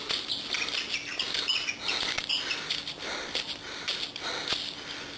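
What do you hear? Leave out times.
Footsteps on a forest path over stone and dry leaf litter.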